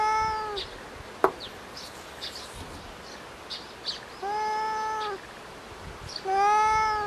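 A cat meowing three times, each meow a drawn-out call just under a second long with a slight rise and fall in pitch. A single sharp click comes between the first two meows, and faint short high chirps sound now and then.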